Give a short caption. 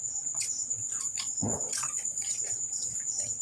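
Eating by hand: soft wet clicks and smacks of fingers mixing khichuri and of chewing.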